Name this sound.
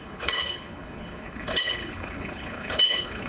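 crossing bell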